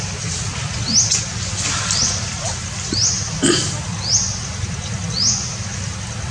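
A short, high chirp that rises and then levels off, repeating roughly once a second over a steady low rumble. A sharp snap comes a little past halfway.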